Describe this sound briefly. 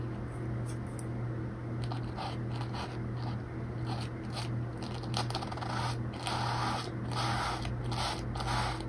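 Paintbrush stroking paint onto a canvas.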